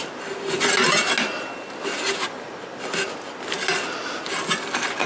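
A thin sheet-metal cone blank being bent by hand around a steel pipe clamped in a vise, rubbing and scraping against the pipe in irregular strokes with a few sharp metallic ticks. The loudest scrape comes about a second in.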